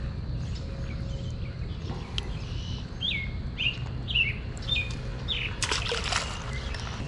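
A bird calling a series of about six short falling notes, roughly two a second, over a steady low outdoor rush. A brief burst of rustling noise comes about five and a half seconds in.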